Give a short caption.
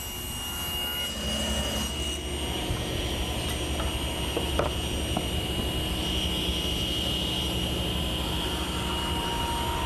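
Power saw running steadily while cutting Baltic birch plywood side pieces to length.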